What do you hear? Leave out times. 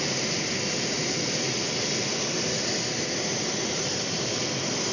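UH-60J Black Hawk helicopter running on the ground with its rotors turning: steady turbine whine over the rotor noise.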